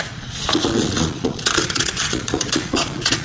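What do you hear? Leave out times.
Scissors cutting around a circle in a sheet of paper: a string of short, irregular snips with the paper rustling.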